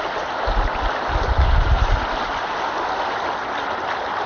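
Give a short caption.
Fast-flowing river water rushing steadily below a footbridge, an even, unbroken rush.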